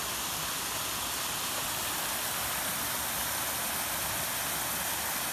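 Muddy floodwater rushing down a stream channel, a steady even rush of water.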